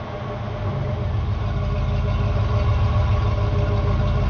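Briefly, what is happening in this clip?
LS-swapped V8 in a Humvee, breathing through the stock exhaust, starting up and settling into a steady idle.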